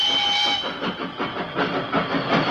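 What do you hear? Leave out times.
Steam locomotive whistle.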